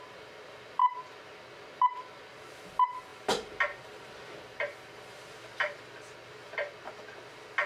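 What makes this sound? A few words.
clock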